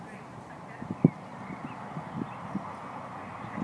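A horse's hooves thudding on turf as it goes round a show-jumping course: a few irregular thuds, the loudest just over a second in.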